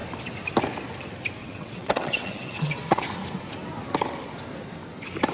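Sharp pops of a tennis ball being struck and bouncing on a hard court, roughly one a second, over a low crowd murmur.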